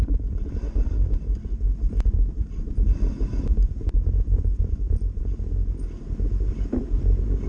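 Steady low rumble of wind on the microphone mixed with the fat bike's 4.8-inch tyres rolling over snow on a fast descent, with two sharp clicks from the bike around the middle.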